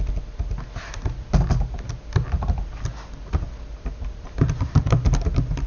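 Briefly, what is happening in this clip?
Typing on a computer keyboard: an irregular run of keystroke clicks, some struck harder than others, as text is deleted and retyped.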